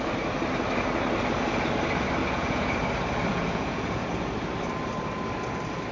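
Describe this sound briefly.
Diesel train rolling slowly past at close range, engine running, with wheels on the rails.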